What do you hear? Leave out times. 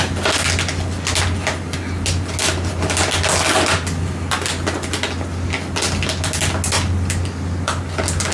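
Plastic snack packet crinkling and tearing as it is opened by hand, a run of irregular crackles.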